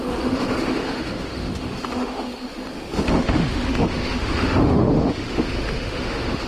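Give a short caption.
Canyon Spectral mountain bike descending a dirt flow trail: tyres rolling and skidding over packed dirt with wind rushing over the camera microphone.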